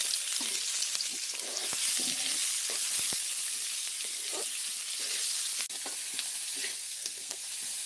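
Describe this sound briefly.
Oil sizzling in an aluminium kadai as bay leaves, sliced onions and green chillies fry, with a metal spatula scraping and clicking against the pan as they are stirred.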